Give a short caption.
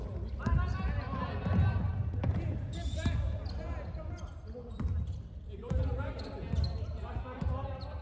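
Basketball game in play: the ball bouncing on the court floor amid players' footsteps, with players' voices calling out, echoing in a large sports hall.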